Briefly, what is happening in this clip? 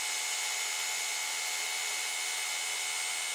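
Cordless drill running at high speed, spinning an old washing machine motor that is wired up as a generator: a steady high whine.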